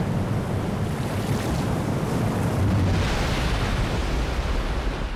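Humpback whales lunge-feeding through the surface: heavy rushing and splashing water, swelling about three seconds in and fading away near the end.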